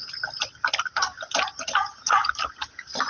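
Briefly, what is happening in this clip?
A sow eating from a concrete trough.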